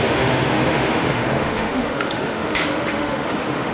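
Kitchen extractor hood fan running steadily, with a few light clinks of a spatula against a frying pan between about two and three seconds in.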